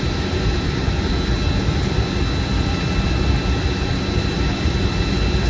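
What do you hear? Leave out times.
Cabin noise of a McDonnell Douglas MD-88 on the ground: the steady whine of its rear-mounted Pratt & Whitney JT8D turbofans over a low rumble.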